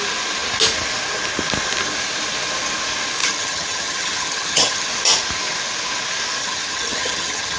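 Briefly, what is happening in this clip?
A metal spoon or fork clicking and knocking against a stainless steel cooking pot while food is stirred in it.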